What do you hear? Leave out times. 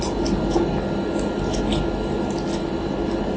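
Close-up eating sounds of a person chewing roast chicken: soft wet squishing and scattered small mouth clicks.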